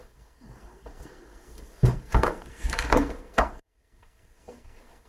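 A wooden model ship hull being handled and shifted on its cradle on a workbench: a knock, then a loud cluster of wooden knocks and scraping thumps that cuts off abruptly, followed by faint light ticks.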